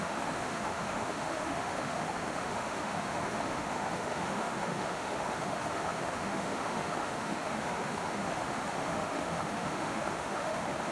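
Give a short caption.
A stream running over rocks, giving a steady, even rush of water.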